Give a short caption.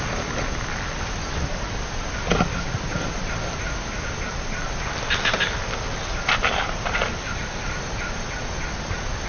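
Steady high-pitched drone of insects.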